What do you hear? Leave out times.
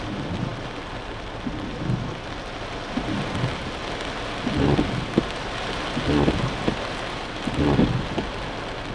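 Heavy rain drumming on a car's roof and windshield, heard from inside the cabin.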